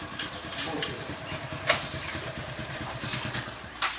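A motorcycle engine running at idle, a steady rapid low pulsing, with a single sharp click about two seconds in.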